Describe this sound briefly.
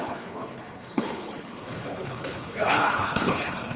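Basketball game sounds in a large gym hall: a ball bouncing on the hardwood floor, short high squeaks of sneakers, and players' voices calling out.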